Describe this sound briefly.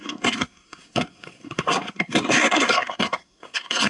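Small metal camping pot and its lid clinking, knocking and rattling while gear is fitted inside it.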